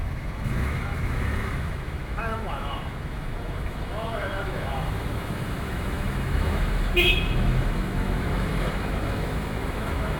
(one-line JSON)
{"title": "中山區正義里, Taipei City - Walking in the streets at night", "date": "2014-02-28 21:35:00", "description": "walking in the Street, Through a variety of different shops\nPlease turn up the volume a little\nBinaural recordings, Sony PCM D100 + Soundman OKM II", "latitude": "25.05", "longitude": "121.52", "timezone": "Asia/Taipei"}